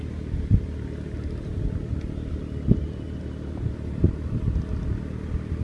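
A steady low rumble with a few soft knocks, about three in all.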